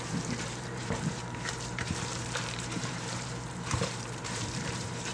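A silicone spatula stirring a wet, chunky herb-and-pepper seasoning paste in a plastic bowl: continuous wet stirring and scraping with scattered sharper clicks of the spatula against the bowl.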